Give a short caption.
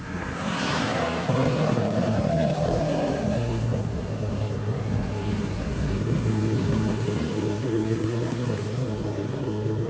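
Motorcycle engines passing through a bend one after another, revving and easing off so the exhaust pitch rises and falls.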